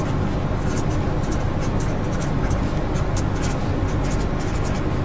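Marker pen writing on paper: a run of faint, short scratching strokes as the letters of a heading are written.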